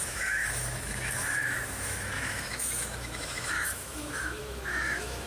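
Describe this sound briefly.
Crows cawing.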